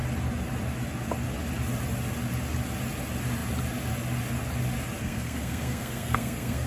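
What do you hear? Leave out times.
Minced garlic and chili flakes sizzling steadily in olive oil in a pot, the garlic-and-chili oil base for a pasta, with a few light taps of a wooden spatula. A steady low hum runs underneath.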